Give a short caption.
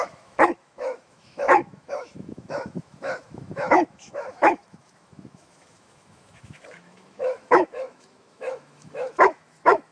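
A dog barking while playing: short, sharp barks in quick runs.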